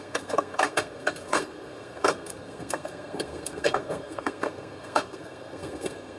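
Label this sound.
plastic housing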